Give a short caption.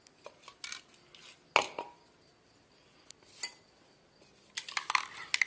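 Scattered clinks and knocks of a metal spoon being handled.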